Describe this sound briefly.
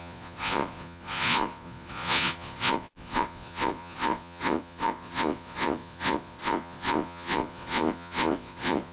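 Cleaver chopping taro root on a round wooden chopping board.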